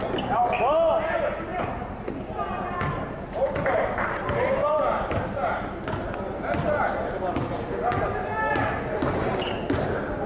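Basketball bouncing repeatedly on a hardwood gym floor as it is dribbled, with players' and spectators' voices calling out.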